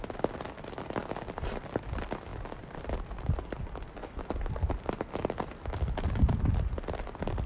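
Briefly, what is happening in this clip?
Rain falling.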